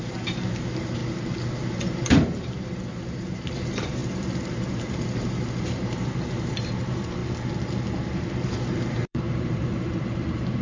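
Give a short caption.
Shrimp and vegetables sizzling in a carbon-steel wok on a gas burner while a metal wok spatula stirs and scrapes.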